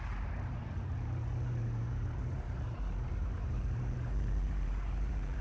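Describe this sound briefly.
Double-stack intermodal freight train rolling over a steel girder bridge: a steady, heavy low rumble, with cars passing on the road underneath.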